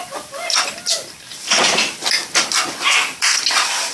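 A girl's wavering, whimpering "mm" sounds as she squeezes sour liquid candy into her mouth, followed by a run of wet lip smacks and mouth clicks as she tastes it.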